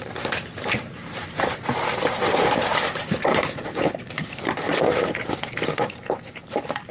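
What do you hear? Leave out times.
A dog eating soft home-cooked food (chicken, cabbage, rice and lentils) from a deep bowl: irregular chewing, licking and smacking.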